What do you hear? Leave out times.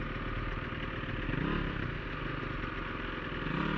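Beta enduro motorcycle engine pulling hard on a rocky, muddy climb, its revs rising and falling repeatedly as the throttle is worked, with occasional knocks and clatter from the bike over the rough ground.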